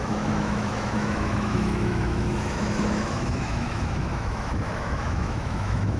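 Steady outdoor noise: wind buffeting the microphone, with road traffic behind it.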